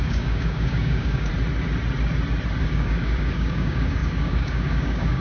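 Steady low engine rumble, with a few faint clicks on top.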